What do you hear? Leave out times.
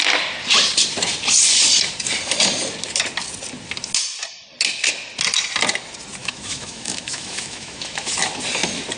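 Hands working a plastic multi-pin wiring connector loose in a car's engine bay: scattered clicks, taps and rattles of plastic and wiring.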